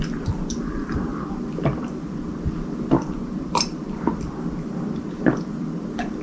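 A person drinking from a glass: faint sips and swallows with a few small scattered clicks, over a low steady room hum.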